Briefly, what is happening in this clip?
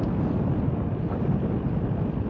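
Steady wind buffeting the microphone, a dense low rumble with no let-up.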